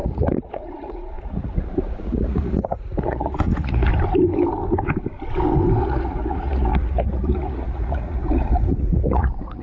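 Muffled underwater sound heard through a camera held beneath the surface in shallow sea water: a continuous low rumble of moving water with many scattered clicks and knocks.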